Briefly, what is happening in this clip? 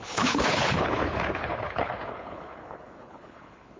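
Two heavy firework blasts from large consumer fireworks.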